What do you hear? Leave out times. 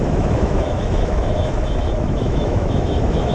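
Loud, steady wind rush on the microphone over the rolling noise of longboard wheels on a concrete road during a fast downhill run.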